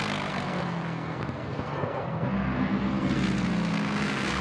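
Race car engines running at speed as cars pass on the track, one after another. The engine sound dips about one and a half seconds in, then swells again as another car comes through.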